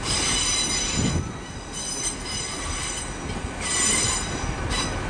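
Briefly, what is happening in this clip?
Class 800 train running into the platform.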